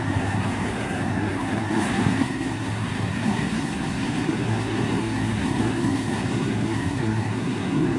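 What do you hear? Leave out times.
Fortschritt E 281C forage harvester and Massey Ferguson 7480 tractor working a silage harvest together: a loud, steady diesel engine drone with the hum of the harvester's running chopper.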